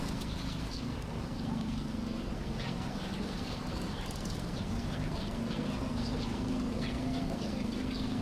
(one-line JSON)
{"title": "山水里, Magong City - Waterfront Park", "date": "2014-10-23 16:18:00", "description": "Birds singing, Traffic Sound\nZoom H6 Rode NT4", "latitude": "23.51", "longitude": "119.59", "altitude": "7", "timezone": "Asia/Taipei"}